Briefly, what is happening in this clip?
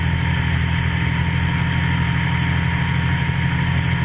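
Light aircraft engine and propeller running steadily in level flight, heard from a camera mounted on the airframe.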